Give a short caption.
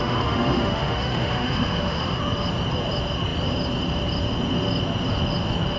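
Night insects chirping steadily.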